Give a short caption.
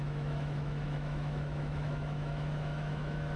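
Daimler Ferret Scout Car's Rolls-Royce B60 straight-six petrol engine running steadily as the armoured car drives along.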